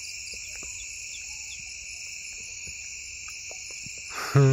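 Steady night chorus of crickets: a continuous high-pitched trilling that holds without a break.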